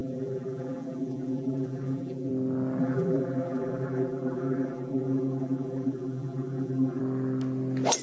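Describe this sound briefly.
A golf tee shot.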